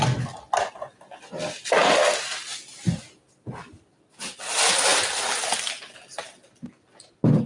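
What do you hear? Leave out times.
Foil wrappers of baseball card packs crinkling and rustling in irregular bursts as the packs are handled.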